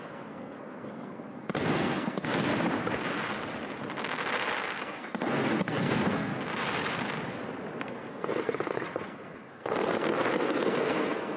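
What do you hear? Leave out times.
Fireworks display.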